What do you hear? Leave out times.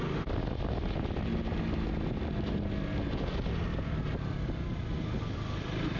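Motorcycle engine running while ridden, its pitch rising and falling with the throttle and gear changes.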